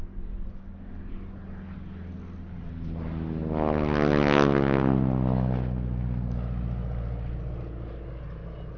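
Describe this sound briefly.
North American Harvard IV's Pratt & Whitney R-1340 Wasp radial engine and propeller in a close flypast.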